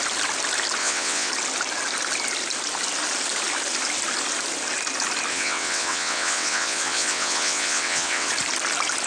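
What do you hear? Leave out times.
Stream flowing steadily: a continuous, even rush and trickle of water, bright and hissy, with little deep rumble.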